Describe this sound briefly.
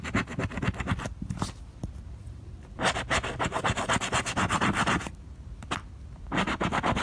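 A plastic scratcher tool rubbing the scratch-off coating off a lottery ticket in rapid back-and-forth strokes, in three runs with short pauses between them.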